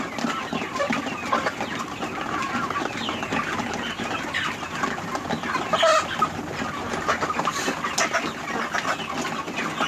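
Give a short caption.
A flock of about eight-week-old chickens clucking and cheeping continuously as they feed, many short calls overlapping.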